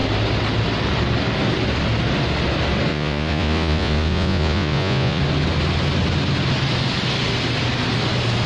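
Steady rain falling on the street and nearby surfaces, a constant hiss. Under it, the low rumble of motorbikes and cars driving past on the wet road, swelling around the middle.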